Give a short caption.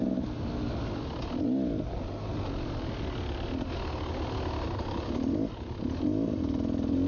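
Beta Xtrainer 300's two-stroke single-cylinder engine running as the dirt bike is ridden, the revs climbing and dropping repeatedly as the throttle is worked.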